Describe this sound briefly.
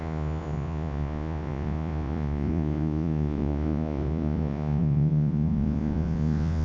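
Car driving along a road: a continuous engine and road rumble.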